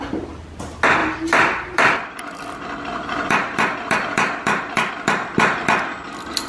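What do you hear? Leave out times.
Hammer tapping a steel wrench set on a screw extractor (easy out) in a broken bolt in an LS engine's cylinder head, the tap-and-back-out method for working the broken bolt loose.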